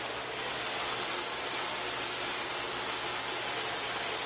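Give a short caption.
Eureka Flash corded stick vacuum running on its low setting, the motorized brush roll turning as the floor head is pushed back and forth over a floor mat. A steady rushing of motor and suction with a steady high whine over it.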